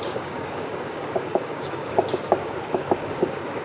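Marker pen writing on a whiteboard: about ten short, irregular squeaks and taps of the pen tip as the strokes of a word are drawn, starting about one and a half seconds in.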